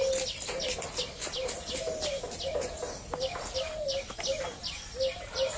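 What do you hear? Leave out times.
Birds calling.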